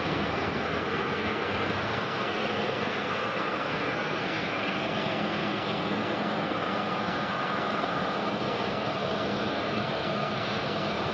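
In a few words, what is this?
jet engine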